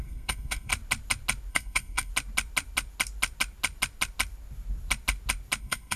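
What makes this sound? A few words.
airsoft rifle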